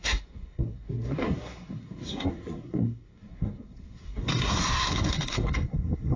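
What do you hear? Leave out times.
Sailboat deck gear and lines being handled.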